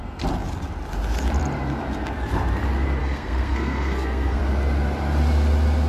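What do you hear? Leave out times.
Heavy diesel engine of a container reach stacker running steadily.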